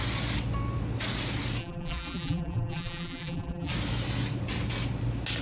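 Aerosol can of Davines dry texture spray hissing in repeated short bursts, about one a second, as it is sprayed up into the hair. A sharp click sounds near the end.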